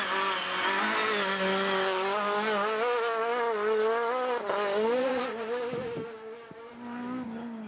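A rally car's engine running hard at high revs as it climbs the stage and takes a corner, the pitch wavering as the throttle is worked, with a sharp crack about four and a half seconds in. Near the end the engine note drops away with a steadily falling pitch.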